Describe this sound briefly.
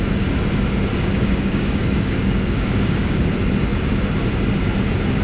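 Cabin noise inside a Boeing 737-800 descending on approach: the steady rush of airflow and hum of its CFM56-7B turbofan engines.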